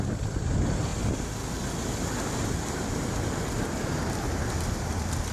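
Steady rushing noise with a heavy low rumble: wind on the microphone over vehicle engines running.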